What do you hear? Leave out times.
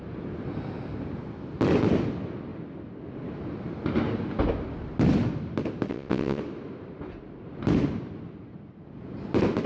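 Fireworks display.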